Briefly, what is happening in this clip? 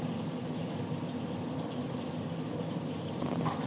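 Steady kitchen machinery hum, a low drone with several fixed pitches.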